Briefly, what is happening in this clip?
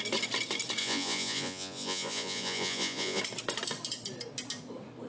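A metal utensil worked quickly against a dish.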